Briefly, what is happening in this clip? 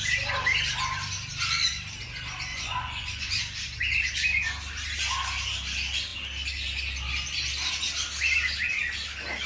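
Newborn hamster pups squeaking over and over in short, high, chirping cries, with the light rustle of dry sunflower-seed husks as the mother moves through the bedding.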